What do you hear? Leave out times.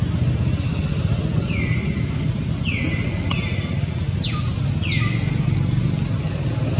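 Outdoor ambience: a steady low rumble like distant traffic, with a scattering of short, high whistled bird calls, each sliding down in pitch.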